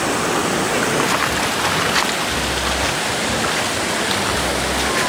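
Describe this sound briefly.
Steady rushing of a flowing stream.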